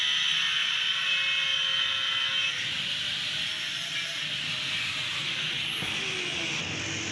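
Electric angle grinder grinding the steel of a motorcycle kick-start lever held in a vise. About four and a half seconds in it is lifted off the metal and its whine falls as it spins down.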